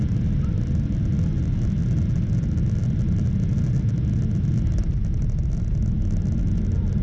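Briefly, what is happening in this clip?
Steady, loud low rumble inside the cabin of a Boeing 777-300ER during landing: its engines and the rush of air and runway carried through the airframe.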